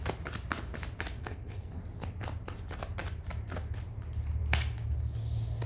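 A deck of tarot cards being shuffled by hand: a rapid run of soft card flicks and slaps, several a second, over a steady low hum.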